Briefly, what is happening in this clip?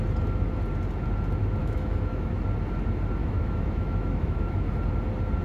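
Cabin noise of an Airbus A321neo in flight, heard from a window seat beside its Pratt & Whitney geared turbofan engine: a steady, unbroken rush of engine and airflow noise, heaviest in the low end, with a lower hum and a higher whine held steady over it.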